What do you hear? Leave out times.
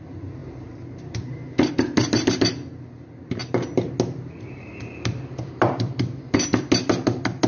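Kitchen knife chopping shallots and garlic coarsely on a wooden cutting board.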